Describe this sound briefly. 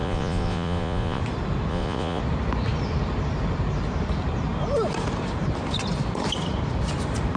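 Steady low background rumble with scattered sharp knocks.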